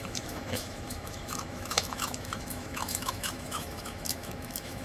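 A raccoon chewing and crunching a cookie: faint, irregular crunches.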